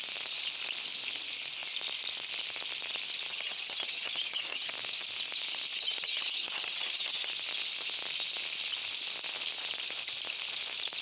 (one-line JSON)
{"title": "Fjallsárlón, Iceland - Glacier Lagoon", "date": "2015-07-20 17:48:00", "description": "Ice from glacier melting in lagoon. Recorded with two hydrophones", "latitude": "64.02", "longitude": "-16.38", "altitude": "15", "timezone": "Atlantic/Reykjavik"}